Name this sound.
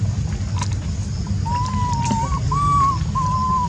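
monkey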